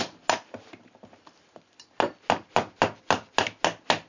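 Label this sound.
mallet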